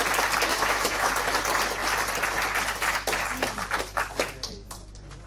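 Applause, a dense patter of many hands clapping, that thins out and fades away about three and a half to four and a half seconds in, leaving a few scattered claps.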